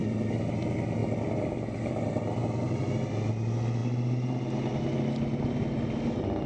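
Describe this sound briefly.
Mildly cammed 350 V8 of a 1957 Chevrolet 210 running as the car drives by and away, its engine note rising and falling with the throttle.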